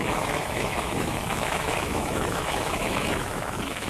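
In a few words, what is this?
rain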